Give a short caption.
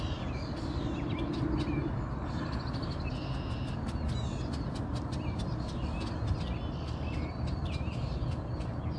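Swans preening, their bills making frequent small clicks as they work through their feathers, over a steady low rumble, with other birds calling briefly now and then throughout.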